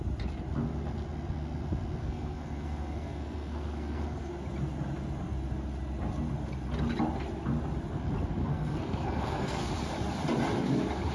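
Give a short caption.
Hanix midi excavator's diesel engine running.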